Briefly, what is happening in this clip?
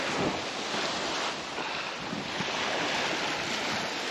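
Wind buffeting the microphone, with small waves breaking and washing up the beach.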